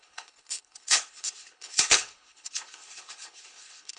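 DVD packaging being torn and wrestled open by hand, with irregular crackles and two sharp snaps close together about two seconds in.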